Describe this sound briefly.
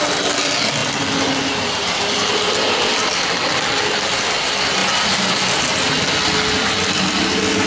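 Model electric train running on the layout's track: a steady whir of the small motor and wheels running over the rails, with faint steady whining tones.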